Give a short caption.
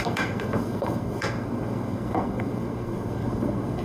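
A spoon clicking and tapping against a plastic high chair tray and dish.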